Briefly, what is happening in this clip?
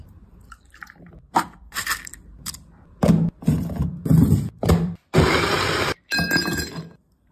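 Knife cutting and scraping yellow melon flesh on a wooden cutting board, with knocks and thunks against the board, in short snippets broken by abrupt cuts to silence.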